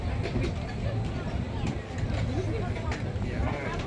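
Busy street-food market ambience: many people talking in the background over a steady low rumble, with a few short clicks and knocks.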